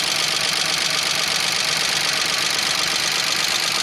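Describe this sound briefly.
Nissan VG33E V6 idling steadily with its right-side valve cover off, the exposed rocker arms and valvetrain giving a fast, even mechanical chatter. The hydraulic lifters have just been cleaned, and only a light tick remains on this bank.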